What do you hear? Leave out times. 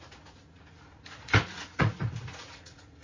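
Kitchen handling sounds: rustling and crinkling of aluminium foil, and several sharp knocks and clinks of dishes and utensils on a worktop, over a low steady hum.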